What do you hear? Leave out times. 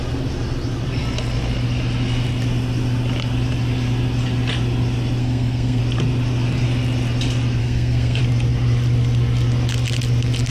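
A flavor syrup pump dispenser at a coffee station is pressed down in a few quick clicks over a steady low equipment hum.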